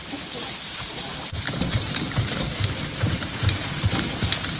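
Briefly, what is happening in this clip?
North Swedish draft horse walking on arena sand while pulling a carriage: soft, uneven hoofbeats with the carriage rolling behind.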